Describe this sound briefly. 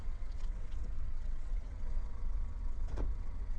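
A 1999 Honda HR-V's 1.6-litre D16A engine and CVT running, heard from inside the cabin, with scattered knocks and rattles.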